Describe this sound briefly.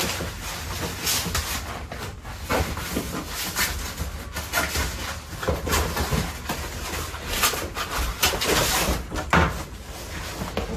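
Clothes and a garment bag being handled and rustled.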